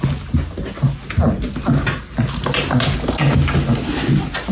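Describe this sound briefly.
Boerboel puppies playing.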